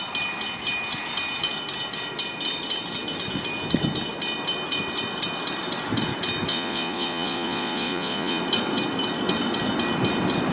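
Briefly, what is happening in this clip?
Mechanical level-crossing bells ringing in a steady, rapid rhythm, the crossing's warning that a train is approaching.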